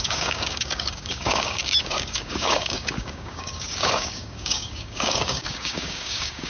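Wheel hoe with a plow attachment being pushed through loose garden soil, a soft scrape of dirt with each shove, several times about a second apart, then quieter.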